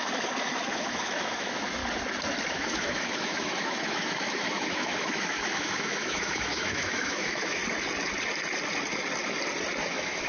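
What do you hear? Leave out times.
Small, shallow rocky creek trickling steadily over stones.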